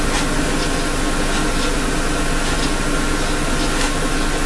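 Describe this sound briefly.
Steady hum and hiss of a desk microphone's room noise.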